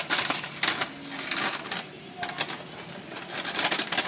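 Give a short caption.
Metallised plastic chips packet crinkling and crackling in irregular clusters as it is opened and a hand reaches inside.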